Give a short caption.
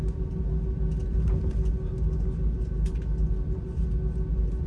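Cabin noise of an Airbus A319 with IAE V2500 engines at idle as it taxis for takeoff: a steady low rumble with a constant hum over it.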